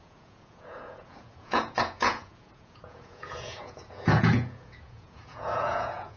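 A man breathing heavily in a small tiled room, with three sharp clicks close together about two seconds in and a louder sudden sound about four seconds in.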